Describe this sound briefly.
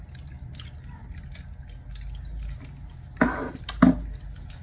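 A hand swishing and splashing through water in a glass bowl, with drips and small splashes throughout.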